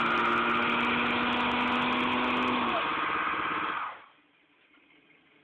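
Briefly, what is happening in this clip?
Two cars doing burnouts side by side, a 2006 Ford Mustang and a 1977 Chevrolet Camaro: loud, steady screeching of spinning rear tyres over engines revving up and down several times.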